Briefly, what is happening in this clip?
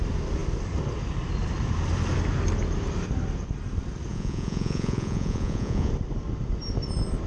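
Steady road noise from a moving vehicle, a dense low rumble of engine and road.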